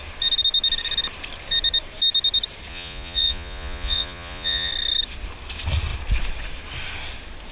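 Handheld metal-detector pinpointer probing wet sand, giving a run of high-pitched beeps of uneven length, short and long, that signal metal buried in the hole. The beeps stop about five seconds in, and a low thump of sand being handled follows.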